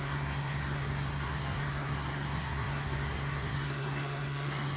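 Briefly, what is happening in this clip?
Enclosed Caterpillar diesel generator set running steadily, a loud, even, deep drone.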